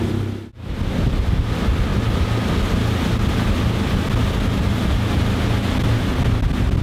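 Wind buffeting the microphone over the steady drone of a Galeon 360 flybridge cruiser's engines running at speed, with the rush of its wake. The sound drops out briefly about half a second in.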